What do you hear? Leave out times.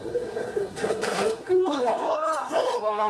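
A shake table runs with a steady hum under a balsa-wood tower model as the model shakes and leans over toward collapse.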